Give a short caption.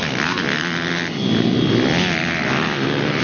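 Small four-stroke pit bike engines racing, their pitch rising and falling as the riders rev up and back off through the track.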